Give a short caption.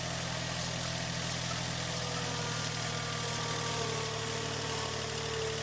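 Kubota three-cylinder diesel engine of a Toro Groundsmaster 325-D mower running steadily at idle.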